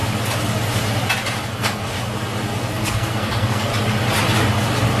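Steady low machine hum, with a few light clicks and clinks scattered through it.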